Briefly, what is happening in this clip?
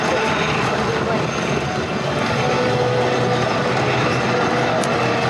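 Military transport helicopter, an NH90 Caïman, with a steady rotor and turbine noise as it comes in low, hovers and settles on the ground with its rotor still turning.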